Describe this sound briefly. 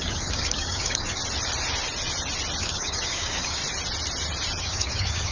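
Steady rain falling on vegetation, a dense patter of drops.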